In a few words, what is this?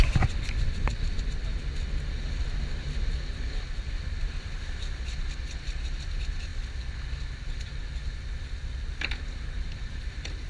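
knife scraping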